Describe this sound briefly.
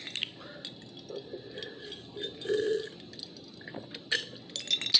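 A clear glass tumbler clinking as it is handled and tipped up to drink from. There are several sharp glassy clinks.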